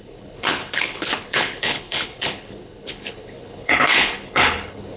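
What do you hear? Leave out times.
A deck of oracle cards being shuffled by hand: a quick run of about eight sharp clicks.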